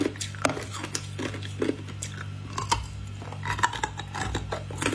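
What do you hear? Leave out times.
Hard frozen ice pop bitten and crunched between the teeth close to the microphone.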